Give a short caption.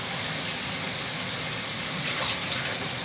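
Minced garlic sizzling in hot oil in a nonstick wok, a steady hiss.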